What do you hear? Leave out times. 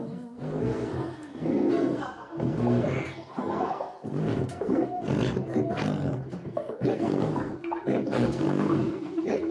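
Woman improvising with her voice close on a handheld microphone, in short broken phrases of low, rough vocal sounds rather than words.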